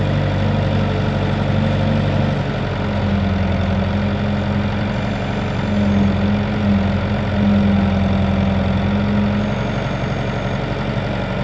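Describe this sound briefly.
Nuffield tractor engine running, its speed rising and falling in steps as it drives the hydraulic backhoe digging and loading.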